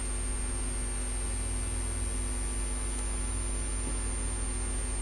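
Steady electrical hum with a thin high whine, unchanging throughout: the recording's background noise between spoken words.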